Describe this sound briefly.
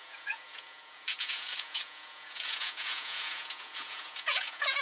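A plastic bag of milk crinkling and knocking against a stainless steel saucepan as milk is poured from it into the pan, with scattered clicks and clatters of kitchen handling.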